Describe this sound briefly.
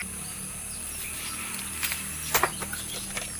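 Roosters crowing faintly several times, with some clucking.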